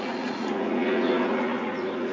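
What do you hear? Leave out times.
Robinson R22 helicopter flying overhead, its piston engine and two-blade rotor running with a steady hum that grows louder as it comes closer.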